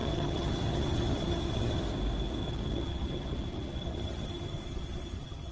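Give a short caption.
Industrial plastic-regrind separating machine running steadily: a continuous mechanical noise with a constant high whine and a low hum.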